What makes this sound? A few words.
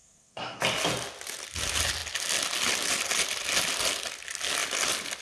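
plastic wrapping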